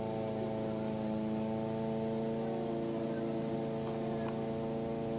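A steady mechanical drone from a motor or engine running at constant speed: a low hum with several even overtones that does not change in pitch or level.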